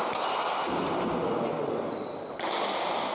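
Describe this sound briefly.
A rally of Basque pelota: the hard ball strikes the walls and floor of the indoor court again and again with sharp knocks that ring out in the hall, amid players' calls.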